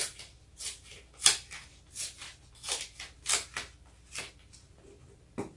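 Masking tape being pulled off the roll, torn and pressed down onto a paper print: a string of about eight short ripping sounds, one every half second to second, with a duller tap near the end.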